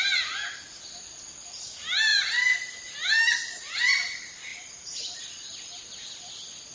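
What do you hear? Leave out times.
Malabar grey hornbill calling.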